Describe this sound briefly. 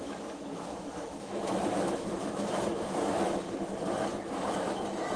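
Grape crusher-destemmer running steadily as bunches of grapes are fed through and crushed.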